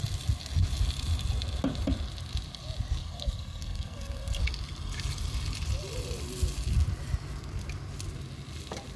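Eggs and cheese frying in a small nonstick pan: a steady sizzle, with two sharp taps about one and a half seconds in as an egg is cracked against the pan, and a few fainter clicks later.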